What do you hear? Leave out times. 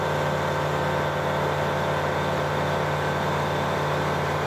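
Flight Design CTLS light aircraft in cruise, heard from inside the cabin: the steady drone of its Rotax 912 four-cylinder engine and propeller.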